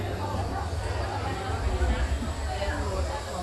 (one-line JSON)
{"title": "Taiga, Linnanmäki, Helsinki, Finland - Queue for Taiga -roller coaster", "date": "2020-07-21 12:05:00", "description": "Sounds from the queue of launched roller coaster 'Taiga' in Linnanmäki amusement park, Helsinki. Zoom H5, default X/Y module.", "latitude": "60.19", "longitude": "24.94", "altitude": "40", "timezone": "Europe/Helsinki"}